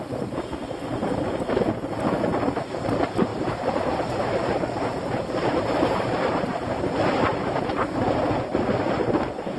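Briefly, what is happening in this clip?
Wind buffeting the microphone, a loud, uneven rumbling rush.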